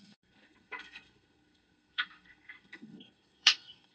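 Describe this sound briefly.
Wood fire burning in a cast-iron pot-belly stove.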